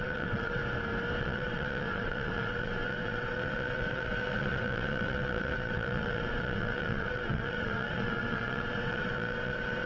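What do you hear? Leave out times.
Micro sprint car's motorcycle engine running hard at high revs, heard from the cockpit, its pitch held nearly steady with small rises and dips through the turns.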